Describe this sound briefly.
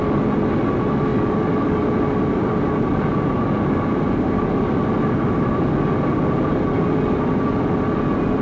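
Steady, unchanging drone of heavy shop machinery, with two constant hums over a dense rumble.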